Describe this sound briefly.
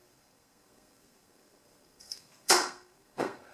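Harrows Dave Chisnall 23 g darts, black and gold coated, thrown one after another into a bristle dartboard.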